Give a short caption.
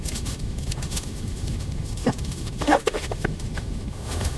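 Spinach being handled in a glass bowl: scattered soft knocks and rustles over a steady low hum.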